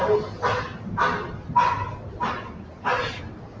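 A handheld eraser wiped back and forth across a whiteboard in about six quick rubbing strokes, one every half second or so.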